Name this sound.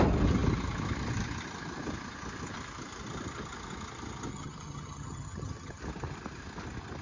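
diesel engine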